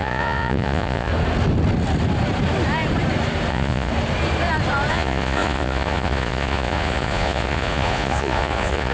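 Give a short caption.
John Deere 1640 tractor engine running hard at full throttle while pulling a weight-transfer sled. The engine note holds steady.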